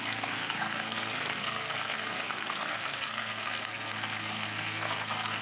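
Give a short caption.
Breaded perch deep-frying in hot oil in a cast iron Dutch oven: a steady sizzle and bubbling with fine crackle, over a steady low hum.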